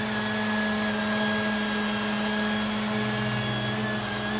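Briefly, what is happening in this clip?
JJRC Dusk 4-channel micro RC helicopter in flight: its small electric motors whine steadily with the rotors.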